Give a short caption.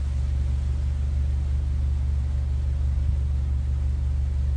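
A steady, even low hum of a machine running nearby.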